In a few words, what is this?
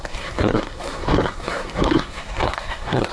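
ice chewing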